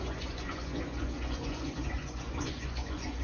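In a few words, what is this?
water tap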